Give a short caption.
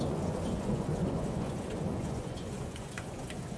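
Thunder rolling in two long rumbles.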